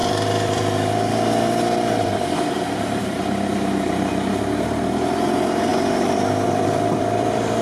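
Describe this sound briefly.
Engine of a modified UAZ off-roader running steadily as it drives a rutted dirt track, heard up close from its hood.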